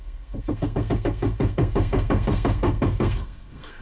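Fingertips rapidly patting primer into the skin of the face, a quick even run of about seven soft pats a second that lasts roughly three seconds.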